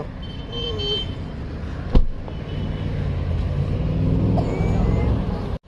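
A car door slammed shut once, about two seconds in, then a low car engine rumble that swells and cuts off suddenly just before the end.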